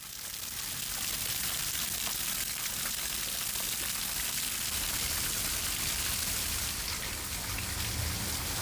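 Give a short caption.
Heavy rain and hail pounding down in a dense, loud hiss.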